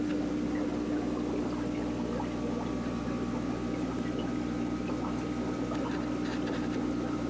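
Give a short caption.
Aquarium filter running: a steady trickle of water over a constant hum.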